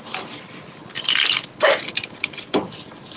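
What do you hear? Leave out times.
Hands sloshing water and squeezing soaked green floral foam in a basin: irregular small drips, squishes and splashes.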